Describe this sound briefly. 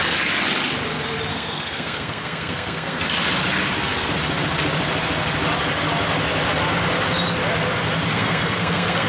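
Allis-Chalmers garden tractor engines running hard under load as two tractors pull against each other on a chain.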